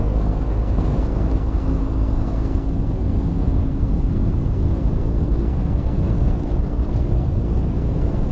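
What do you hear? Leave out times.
Heavy wind rush on the microphone of a moving motorcycle, with the bike's engine running steadily underneath.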